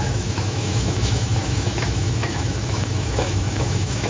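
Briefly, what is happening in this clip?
Celery, tofu and carrot strips sizzling in a hot nonstick wok as a wooden spatula stirs and tosses them, with scattered light clicks of the spatula against the pan over a steady low hum.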